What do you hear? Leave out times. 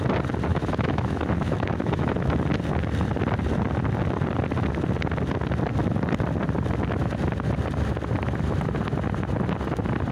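Steady wind rushing over the microphone of a motorcycle ridden at about 45 km/h, with the bike's engine running underneath.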